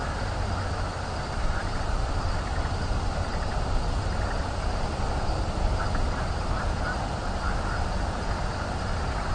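Steady outdoor night background from the nest camera's microphone: a low rumble with hiss. It grows a little louder about one and a half seconds in, and a few faint short calls sound in the second half.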